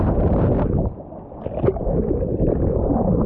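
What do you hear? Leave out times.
Breaking surf and wind on the microphone.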